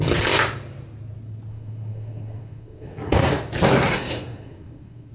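Three short clattering rustles, one near the start and two close together a little past halfway, as jumbo perm rods are handled and picked out.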